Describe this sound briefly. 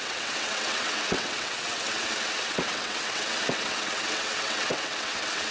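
A 25 mm noise-reduced fireworks battery firing long-burning crackling comets: a dense, continuous crackle and hiss.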